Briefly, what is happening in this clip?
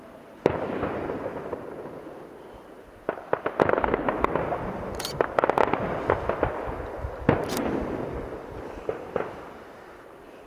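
Aerial fireworks shells bursting one after another, about ten in all.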